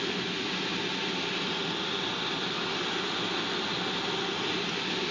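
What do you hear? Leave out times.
Steady, loud drone of running machinery in a submarine's auxiliary machinery room, an even blend of hum and hiss that never lets up.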